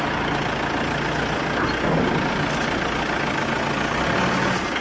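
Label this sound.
forklift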